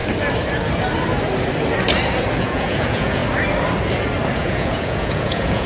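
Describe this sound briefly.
Indistinct chatter of many people in a large hall, steady throughout, with a few sharp clicks.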